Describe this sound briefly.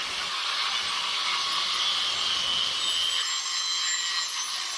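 Angle grinder with an abrasive disc grinding a stainless steel spoon-lure blank clamped in a vise.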